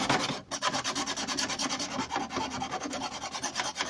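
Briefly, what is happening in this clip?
Hand file rasping back and forth along the edge of a hole cut in a plastic stereo panel, smoothing off leftover melted plastic. The strokes are quick and continuous.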